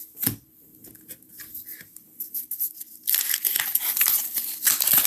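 Waxed-paper wrapper of a baseball card wax pack being torn open: two spells of crinkling and ripping, starting about three seconds in and again near the end.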